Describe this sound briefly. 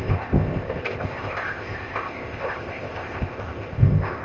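Rockin' Rabbits kiddie track ride car rolling along its steel track: a steady motor hum and rumble, with occasional knocks and clatter. Voices are heard in the background.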